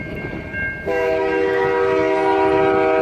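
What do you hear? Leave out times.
Air horn of an EMD SD75I diesel locomotive sounding for a level crossing: a long blast, a short one.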